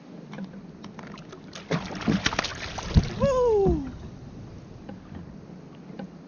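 Handling clatter on a plastic fishing kayak and a splash as a caught yelloweye rockfish is let go over the side, with a heavy thump. A short cry falling in pitch follows.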